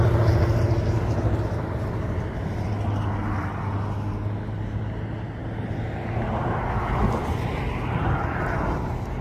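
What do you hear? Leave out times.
Jet noise from a U.S. Air Force Thunderbirds F-16 flying overhead: a steady rumble with a whine that slowly falls in pitch as it passes.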